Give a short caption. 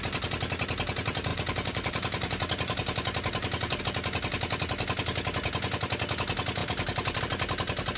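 Outrigger boat's engine running steadily under way, a loud, unmuffled, rapid and even chugging that the crew call noisy.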